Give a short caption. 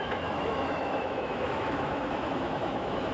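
A train's cars rolling steadily past, with high wheel squeals that slide up and down in pitch over the rumble of the wheels on the rails.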